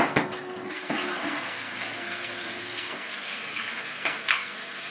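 Kitchen faucet running steadily into a sink, the water starting about a second in, after a few sharp clicks. A few soft knocks sound over the stream.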